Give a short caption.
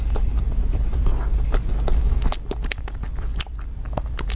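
Close-miked chewing of a soft chocolate bun with a creamy filling: wet mouth clicks and smacks come in an irregular run, over a steady low hum.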